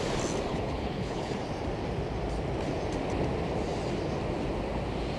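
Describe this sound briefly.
Ocean surf breaking and washing over shoreline rocks: a steady rushing wash of water.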